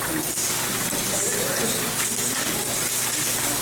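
Congregation finding the hymn in their hymnals: pages rustling and turning with scattered clicks, over faint murmured voices.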